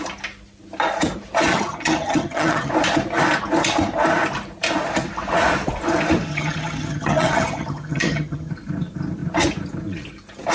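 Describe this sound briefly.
Eheim Professionel 5e 350 canister filter starting up: water gurgling and splashing in irregular bursts as the newly connected filter primes and is not yet running smoothly.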